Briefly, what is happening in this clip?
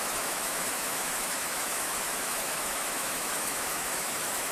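Heavy rain pouring steadily: an even, unbroken hiss of rain beating on a wet road and corrugated roofs.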